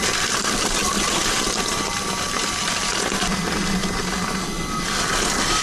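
Electric unicycle riding over a rough gravel trail: tyre noise on loose stones with scattered clicks and knocks, and a faint steady whine from the wheel's hub motor underneath.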